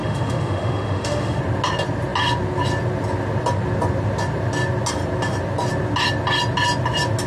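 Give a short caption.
A utensil scraping and tapping against a nonstick frying pan as a stir-fry is pushed out onto a plate.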